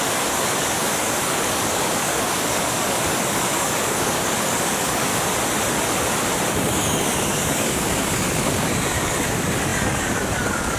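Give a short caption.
The Shockwave jet truck's three jet engines run at full power on a run, a loud steady roar with a high turbine whine.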